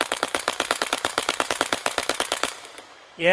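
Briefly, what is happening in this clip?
Hand-cranked Tippmann .22 LR Gatling gun firing one long burst.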